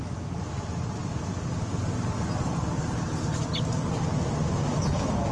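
Steady low outdoor rumble, growing gradually louder, with a couple of brief faint high squeaks about three and a half and four and a half seconds in.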